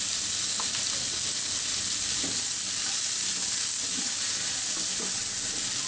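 Sliced carrot, bell peppers and onion sizzling steadily in oil in a non-stick pan over high heat, flash-fried to char lightly without softening. A slotted spatula stirs and scrapes them, with a few faint clicks.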